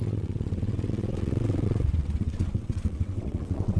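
Motor scooter engine running while it is ridden, a steady low drone whose upper tone thins out about two seconds in.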